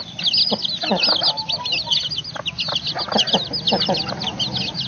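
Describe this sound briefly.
A flock of chicks peeping without pause in rapid, high cheeps, with hens clucking and scattered short taps of pecking at feed on concrete.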